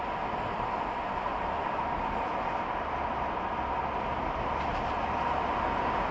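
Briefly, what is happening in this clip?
Steady road noise of a car driving through a highway tunnel, heard from inside the cabin: tyres and engine making a constant rush.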